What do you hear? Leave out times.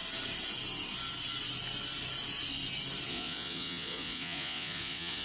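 Steady, loud machine noise: an even hiss with a faint low hum underneath.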